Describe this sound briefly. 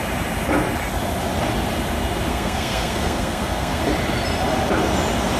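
A Metro Red Line A650 subway train approaching through the tunnel: a steady rumble of wheels on rails with a few sharp clicks, growing slightly louder as it nears.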